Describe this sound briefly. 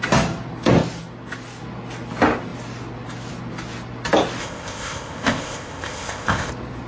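A broom sweeping a hard kitchen floor.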